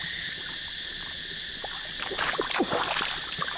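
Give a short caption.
Steady insect chorus, an unbroken high buzz, with scattered faint clicks.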